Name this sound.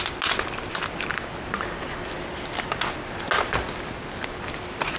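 impact wrench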